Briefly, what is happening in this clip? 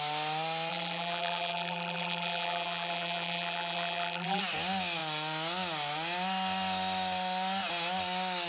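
Two-stroke chainsaw running at high revs and cutting wood, its engine pitch sagging and recovering again and again as the chain bites into the cut.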